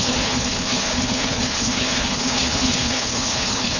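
Corn kernels frying in a hot skillet, a steady sizzle, over a low steady hum.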